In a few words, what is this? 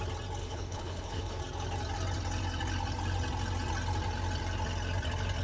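boat engine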